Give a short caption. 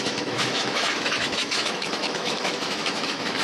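Knife working bamboo: irregular sharp clicks, taps and cracks, often several close together, over a steady hiss.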